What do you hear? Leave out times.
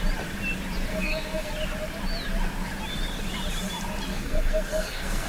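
Birds calling in the bush: many quick chirps and sweeping whistles, with short runs of repeated lower notes, over a steady low hum.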